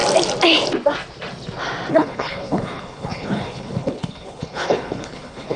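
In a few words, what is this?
voice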